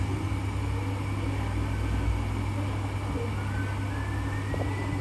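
Steady low hum with a faint hiss: background equipment running in the room. The nipper work on the skin makes no distinct sound.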